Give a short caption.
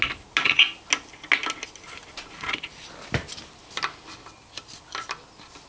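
Adjustable spanner working a small steel nut on a steam engine's crankcase: irregular metallic clicks and taps as the jaws are shifted and the nut is turned.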